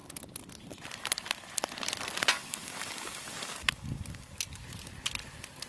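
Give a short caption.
Wood fire crackling in a fire pit, with many sharp cracks, while homemade fries sizzle in a small pot of oil on the grill grate above it.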